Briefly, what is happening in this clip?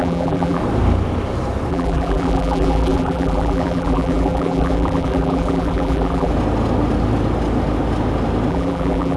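A motorboat's engine running steadily underway.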